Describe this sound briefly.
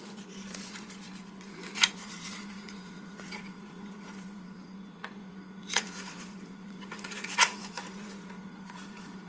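Handling of a battery LED video light and its attachments: scattered clicks and knocks, a few sharp ones, with light rubbing in between. A steady low hum runs underneath.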